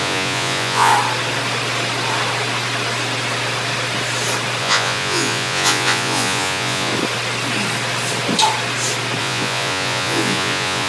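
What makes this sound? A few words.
ventilation hum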